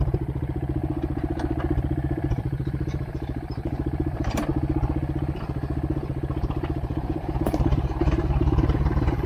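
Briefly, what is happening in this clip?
ATV engine running steadily while riding a rough dirt track, heard from the rider's seat, the level rising and dipping a little with the throttle. A few sharp knocks cut through it along the way.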